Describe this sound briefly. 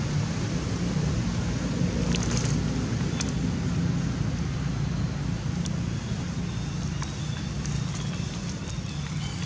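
Steady outdoor background noise, a low rumble under an even hiss.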